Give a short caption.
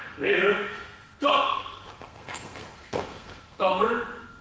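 About four sharp snaps and thumps from a taekwondo form being performed in a dobok: the uniform cracking on strikes and blocks, and feet landing on the mat. Short bursts of a man's voice fall between them.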